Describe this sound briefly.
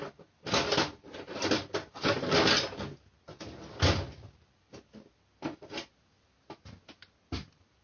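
Metal clinking, rattling and scraping as a phonograph motor's mainspring barrel is handled and worked at with a hand tool to get the spring out. The sound is irregular.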